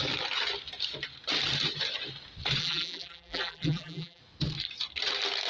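Crumpled paper sewing patterns rustling and crinkling as they are handled and moved across a table, in a series of irregular bursts.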